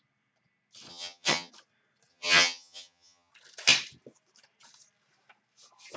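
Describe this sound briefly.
Hockey card pack being opened by hand.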